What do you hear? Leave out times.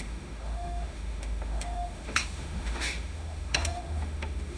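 Irregular light metallic clicks and ticks as the looper mechanism of an industrial sewing machine is turned and adjusted by hand with a screwdriver, over a steady low hum.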